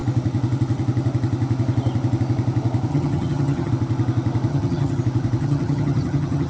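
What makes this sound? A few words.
engine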